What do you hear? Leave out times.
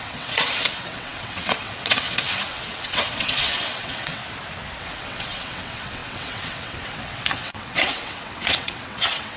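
Repeated sharp strikes of a hand tool on wood.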